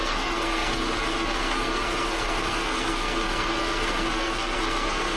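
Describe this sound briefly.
Metal lathe running steadily with a brass workpiece spinning in the three-jaw chuck during a light finishing cut: a constant motor-and-gear whine with a low hum.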